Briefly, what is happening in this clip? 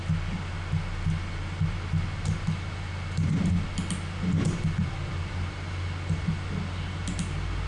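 Scattered computer mouse clicks and keyboard key presses.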